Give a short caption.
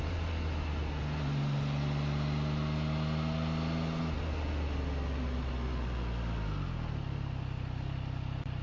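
Triumph Trident 660's inline three-cylinder engine heard from the rider's seat. Its pitch falls off and climbs again with the throttle, with several sudden pitch steps at gear changes as the bike slows for bends and pulls away.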